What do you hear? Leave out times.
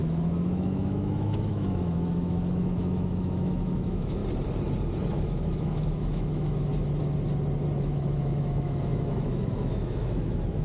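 Honda Gold Wing DCT's flat-six engine running under way.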